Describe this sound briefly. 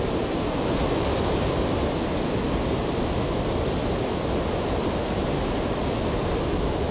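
A waterfall close by, with water pouring over a rock ledge in a loud, steady rush.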